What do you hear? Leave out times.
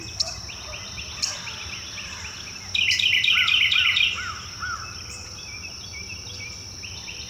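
Tropical forest ambience.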